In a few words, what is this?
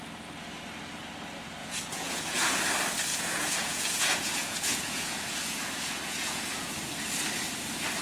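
fire hose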